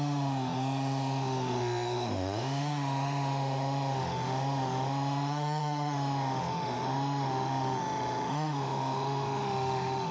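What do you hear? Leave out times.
Solo by AL-KO 652 two-stroke petrol chainsaw cutting through a log under load.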